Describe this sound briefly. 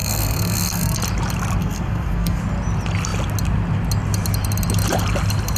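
Water splashing and sloshing as a hooked catfish is played in to the bank on a fishing rod, thrashing at the surface.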